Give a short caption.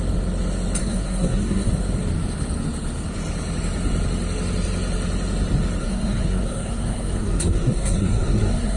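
A truck's diesel engine idling steadily, the kind of engine that runs the hydraulics of a truck-mounted crane while it unloads precast concrete slabs.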